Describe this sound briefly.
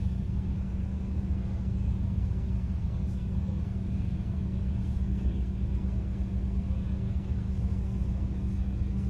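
Mercedes-Benz OC500LE bus's CNG engine and drivetrain running as the bus drives, heard from inside the passenger cabin: a steady hum over a low rumble.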